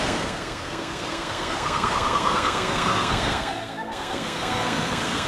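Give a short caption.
Mountain creek water rushing and splashing over boulders and down granite cascades, a steady dense hiss of white water. The sound shifts abruptly a few times as the stretch of water changes.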